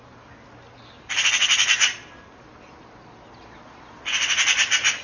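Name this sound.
bird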